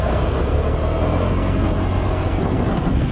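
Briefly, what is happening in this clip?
Motorcycle being ridden along a road: the engine runs steadily under heavy wind rumble on the microphone.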